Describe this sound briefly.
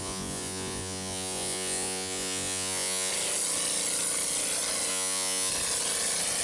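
IMER Koine 35 pump-mixer running steadily with a constant hum, while compressed air hisses from the spray gun as cement mix is sprayed onto a wall.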